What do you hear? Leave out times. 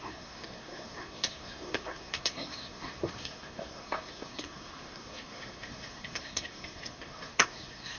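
Scattered sharp clinks and taps of stainless-steel plates and bowls as people eat rice by hand, with faint clucking of chickens between them.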